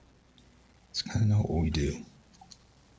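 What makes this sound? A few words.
voice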